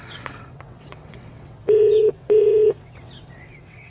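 British telephone ringing tone as heard by the caller, the sign that the line is ringing at the other end: one double ring of two short steady tones about two seconds in. A low steady hum runs underneath.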